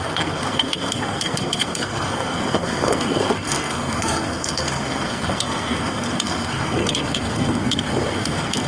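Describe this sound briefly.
A metal spatula scraping and clinking against a metal pan as pieces of sponge gourd and potato are stirred in spiced oil, over a steady frying sizzle. The clinks come irregularly and often.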